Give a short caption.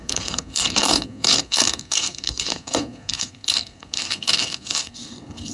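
Nickels clicking and clinking against one another as they are handled and fanned out: a string of short, sharp metallic clicks.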